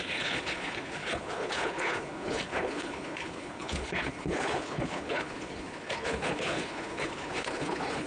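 Hands pressing and rubbing a taped Depron foam moulding on its plug: irregular crinkles, scratches and small clicks of tape and foam, the loudest about four seconds in.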